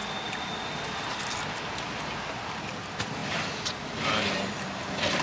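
Steady street traffic noise from cars passing. There are a few faint clicks, and two brief louder sounds about four and five seconds in.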